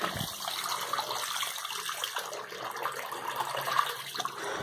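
Water running steadily from a bathroom sink tap into a ceramic washbasin, stopping near the end.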